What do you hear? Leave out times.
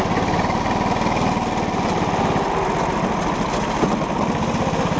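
Go-kart's small engine running steadily under throttle, heard from on board the kart, with its pitch rising and falling a little as it is driven round the track.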